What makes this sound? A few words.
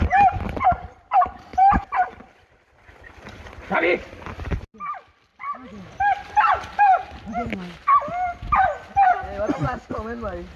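dog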